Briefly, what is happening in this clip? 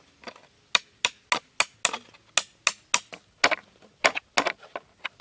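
Sharp taps of a metal tool hammering a nail through a plastic bottle, in quick runs of several blows.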